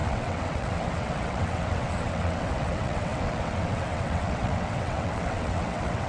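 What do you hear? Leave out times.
Creek water pouring over a dam: a steady, even rush.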